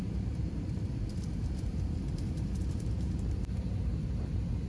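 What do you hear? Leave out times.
Steady low rumble of an airliner's jet engines and rushing air, heard from inside the passenger cabin during the landing in Manila.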